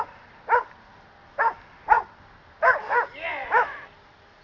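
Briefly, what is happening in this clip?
Poodle barking in short, sharp barks at a man agitating it in on-leash attack training.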